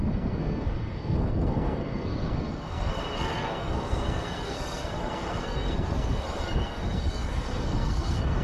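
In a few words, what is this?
jet engine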